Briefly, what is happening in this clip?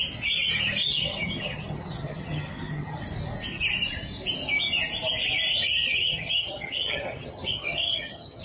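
Several caged red-whiskered bulbuls singing at once: overlapping phrases of quick, bright chirps that come in bursts with short pauses, over faint background voices.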